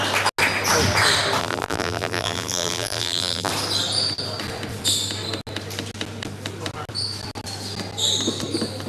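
Sports hall ambience: voices, loudest at the very start, then quieter chatter from the team huddles. Through it come a few basketball bounces and many short, high-pitched squeaks.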